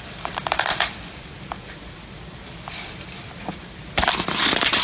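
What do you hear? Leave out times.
Paper pages of a picture book being turned by hand.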